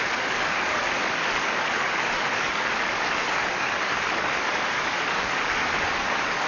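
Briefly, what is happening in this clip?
The orchestra's final chord fades out.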